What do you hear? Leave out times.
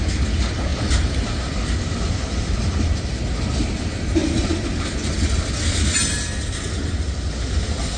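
Freight cars (tank cars, boxcars and covered hoppers) rolling past close by in a steady rumble, wheels clacking over rail joints with scattered clanks.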